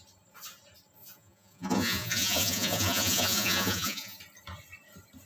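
Water running hard from a tap for about two seconds. It starts suddenly about one and a half seconds in, then is shut off and dies away.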